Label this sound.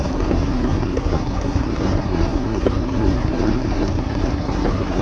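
tractor engine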